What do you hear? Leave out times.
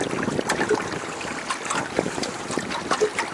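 Water lapping and splashing against the hull of a small fishing boat moving across a lake, with many small irregular splashes.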